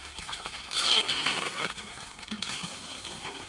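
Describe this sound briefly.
Standing rainwater draining through a just-unclogged sailboat cockpit drain, trickling and gurgling steadily.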